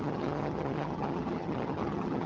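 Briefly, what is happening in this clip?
A car driving at a steady speed on a paved road: even road and wind noise with no change in pitch or level.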